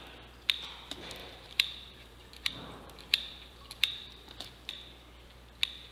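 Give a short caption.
Hot glue gun trigger squeezed over and over.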